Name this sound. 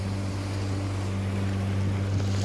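motorboat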